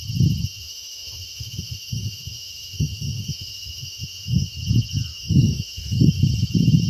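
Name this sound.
insects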